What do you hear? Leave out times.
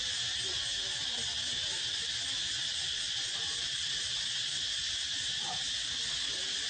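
Steady, unbroken drone of an insect chorus, high-pitched and constant in level, with faint scattered chirps beneath it.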